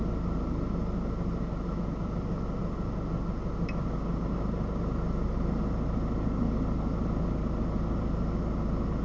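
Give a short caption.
Steady hum of a stationary car idling, heard from inside the cabin.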